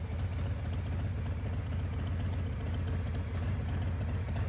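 Harley-Davidson Softail Heritage Classic's Milwaukee-Eight 114 V-twin idling steadily through aftermarket Vance & Hines exhaust pipes, a loud, low, even pulse.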